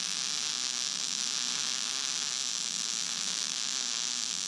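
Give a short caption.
Lincoln Weld-Pak 180HD wire-feed (MIG) welding arc running steadily as a bead is laid on 1-inch steel plate.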